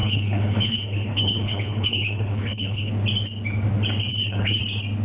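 Hand-tame bulbuls chirping: a busy run of short, high calls several times a second, over a steady low hum.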